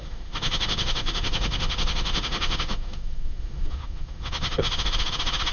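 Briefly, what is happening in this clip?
Hardened polymer clay worm master rubbed back and forth on 100-grit sandpaper: a rasping scrape in quick strokes, with a few brief pauses. It is sanding a flat spot onto the back of the worm.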